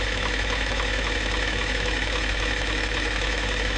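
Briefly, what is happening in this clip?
Narrow-gauge film projector running: a fast, even mechanical ticking from the film transport over a steady hum.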